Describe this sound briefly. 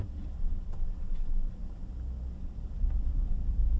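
Vehicle engine running at low speed, heard from inside the cab, with a few sharp clunks from the drivetrain; the reverse gear of its transmission has failed.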